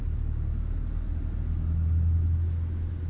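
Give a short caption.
Low, steady rumble of a road vehicle on the move: engine and road noise.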